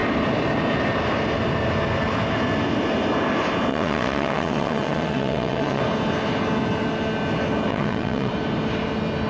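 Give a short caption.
Jet engines of an Airbus A319 airliner at takeoff power during the takeoff roll and climb-out.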